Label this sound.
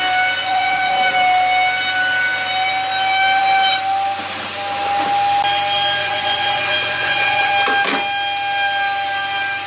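drill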